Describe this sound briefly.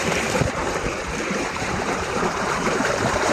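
Muddy rainwater rushing and splashing through a narrow earthen ditch in a steady, continuous rush.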